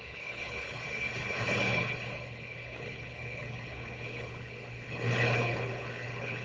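A 1950s RCA AM/FM tube radio's loudspeaker at full volume, giving a rushing, distorted sound over a steady low hum, swelling about one and a half seconds in and again near the end. The output tube just fitted has grid leakage, which makes the radio's audio distort and fade away.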